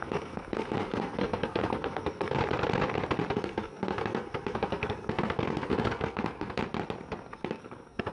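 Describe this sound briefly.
Fireworks display.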